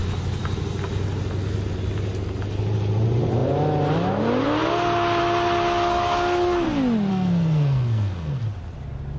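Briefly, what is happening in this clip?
Performance car engine running low and rough.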